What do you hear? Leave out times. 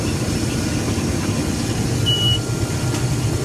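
Combine harvester running steadily during harvest, an even low engine and machinery rumble.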